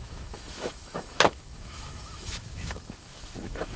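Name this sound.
digging tool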